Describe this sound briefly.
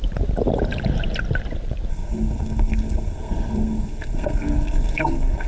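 Water heard underwater through a camera housing.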